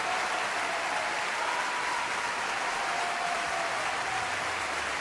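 A crowd applauding: a steady wash of clapping.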